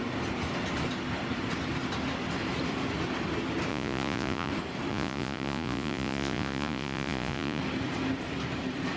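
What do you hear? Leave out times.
Long freight train of covered bogie hopper wagons rolling past, its steel wheels running on the rails with a steady, unbroken noise.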